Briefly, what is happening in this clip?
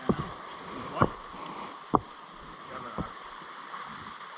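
Steady rush of a river's flowing water, with a handful of irregular short knocks and thumps on top.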